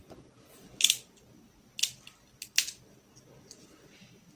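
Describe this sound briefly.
Crisp fried fuska (pani puri) shells cracking between the fingers in a series of about six sharp snaps.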